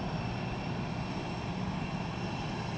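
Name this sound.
jet engine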